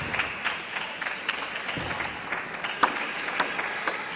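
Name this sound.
applause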